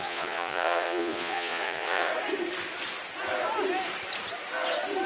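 A basketball being dribbled on a hardwood court, with sneakers squeaking in short chirps and the arena crowd murmuring in the background.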